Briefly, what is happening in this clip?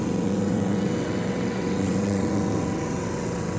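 Semi-automatic hydraulic single-die paper plate machine running, its electric motor and hydraulic pump giving a steady hum.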